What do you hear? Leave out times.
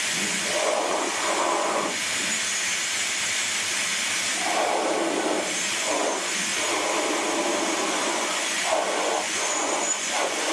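A Hoover vacuum cleaner running loud and steady, its air blown through a hose nozzle into the inlet of a model beam engine's cylinder to test whether the air pressure lifts the piston.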